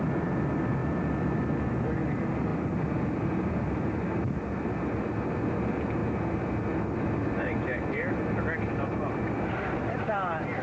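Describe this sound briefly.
Steady cockpit noise of a jet airliner in flight, a constant drone of engines and rushing air.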